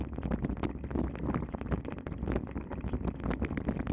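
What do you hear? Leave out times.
Wind rushing over the microphone, with a constant rattle of small knocks and clatter from a mountain bike riding over rough trail.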